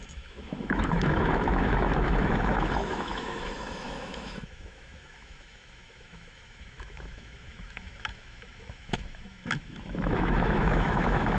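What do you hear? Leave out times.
Underwater scuba breathing.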